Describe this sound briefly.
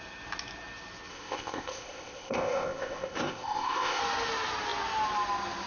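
HP ESP115 server power supply coming back on by itself after a thermal shutdown, as its heat-sensing thermistor cools.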